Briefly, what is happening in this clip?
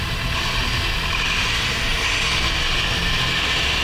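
Telehandler's diesel engine running steadily below.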